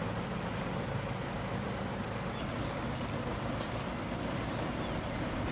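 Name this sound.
insect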